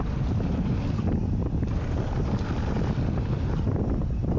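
Wind buffeting the microphone over the rumble of a downhill mountain bike's tyres rolling fast over dry dirt and loose rock, with frequent small clicks and rattles from the bike.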